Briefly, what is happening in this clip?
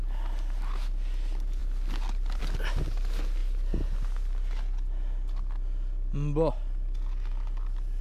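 Footsteps crunching on packed snow.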